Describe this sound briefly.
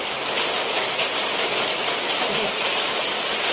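Steady rain falling on clay-tiled roofs and the wet ground, an even unbroken hiss of rain with no let-up.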